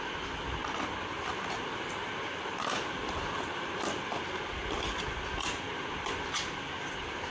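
Scattered light clicks and taps, about eight in all, the loudest a little after two and a half seconds in, from small unpainted game miniatures being handled, picked up and set down against a cardboard game box, over steady low background noise.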